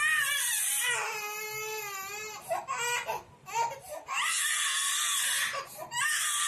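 Baby wailing: one long wavering cry, a few short sobs, then two more long loud wails with brief catches of breath between them.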